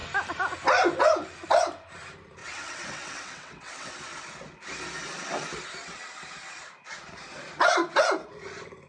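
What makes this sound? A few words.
dog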